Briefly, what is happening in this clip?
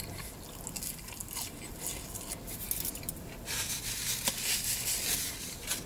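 A person chewing French fries close to the microphone, with small clicks.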